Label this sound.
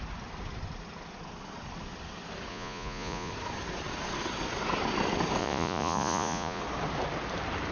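model train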